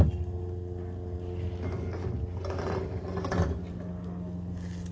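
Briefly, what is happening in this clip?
A few sharp knocks and clicks as a camping lantern is set down on a cardboard box. Several more clinks and knocks follow, like dishes or utensils being handled, over a steady low hum.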